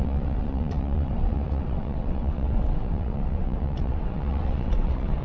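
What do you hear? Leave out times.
Inside the cab of a Volvo FH 500 Aero truck cruising at highway speed on a wet road: steady low engine drone with tyre and road noise.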